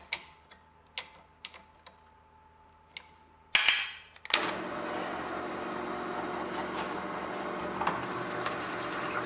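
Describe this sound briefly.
Scattered clicks and knocks as a countersink is changed in a drill press chuck.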